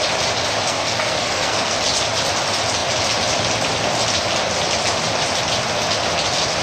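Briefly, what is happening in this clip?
Heavy rain falling steadily, a dense even hiss with many close drops ticking on a hard surface.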